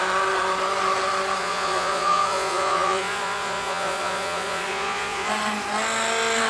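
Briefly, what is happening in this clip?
Handheld electric blender motor running steadily while blending Oreo biscuits, milk and ice cream into a milkshake.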